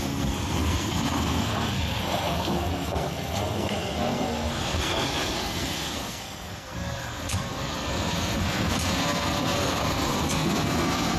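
A motor vehicle running, a steady low rumble with shifting engine tones and a few faint clicks.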